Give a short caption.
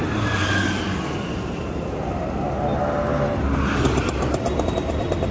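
City road traffic: a steady stream of cars and motorcycles, with several vehicles passing close at intervals.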